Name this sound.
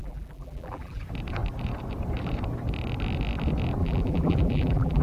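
fishing reel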